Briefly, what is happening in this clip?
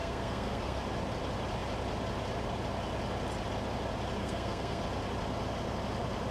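Steady drone of heavy diesel engines at the asphalt milling job, heard from the dump truck's cab with the windows down, with a deep unbroken hum under a constant rumbling hiss.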